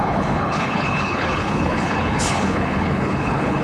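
Wind and road noise in an open-top convertible on the move, a steady loud rush with wind on the microphone. A faint high tone holds through the middle seconds.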